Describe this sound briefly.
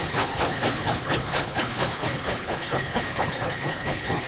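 Aberdeen & Rockfish #40, a 2-6-2 steam locomotive, working a passenger train, its exhaust chuffing in an even rhythm that slowly fades as it draws away.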